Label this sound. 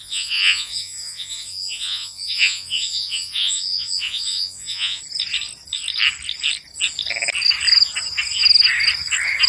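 frogs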